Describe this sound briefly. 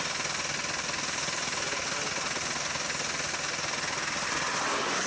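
Steady vehicle engine and road noise on a wet road.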